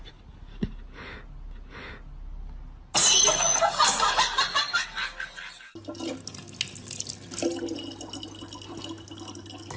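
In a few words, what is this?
water tap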